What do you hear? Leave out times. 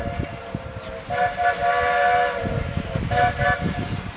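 Steam locomotive whistle sounding three blasts, the third short.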